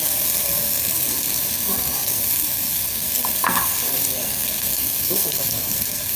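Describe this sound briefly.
Block of wagyu beef searing on a steel teppanyaki griddle, a steady sizzle of fat and juices.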